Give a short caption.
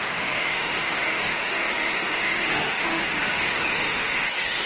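Electric angle grinder with a thin cut-off disc running at high speed with a high whine, cutting into rectangular steel tube.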